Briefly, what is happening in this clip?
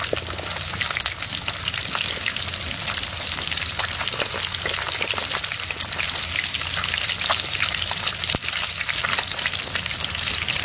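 Whole catfish frying in hot oil in a pot.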